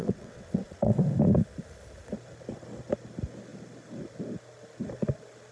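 Handling noise from a phone carried while walking across a hardwood floor: irregular low thumps and rubs, heaviest about a second in, with a faint steady hum coming in about two seconds in.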